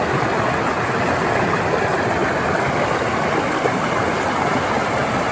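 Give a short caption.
Rushing water of a small mountain stream tumbling over a low waterfall and rocky cascades, running high with rain and snowmelt.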